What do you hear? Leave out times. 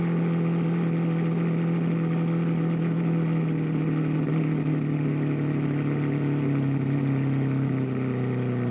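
Lamborghini Veneno's 6.5-litre V12 running at a raised idle.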